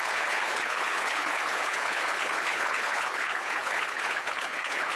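Audience applauding: dense, steady clapping that starts to thin near the end.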